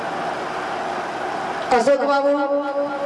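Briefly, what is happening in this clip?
A steady noisy hubbub.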